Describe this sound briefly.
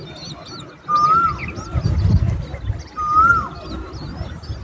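Wild birds calling.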